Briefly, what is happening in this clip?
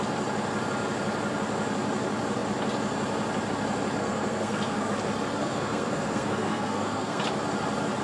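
A fishing boat's engine running steadily, an even hum that does not change, with a few faint ticks.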